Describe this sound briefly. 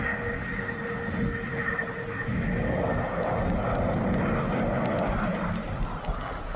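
Airbus A321 jet engines during the landing rollout on a wet runway.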